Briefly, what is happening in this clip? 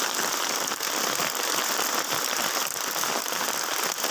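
Steady rain falling on gravel and foliage: an even, unbroken hiss of drops.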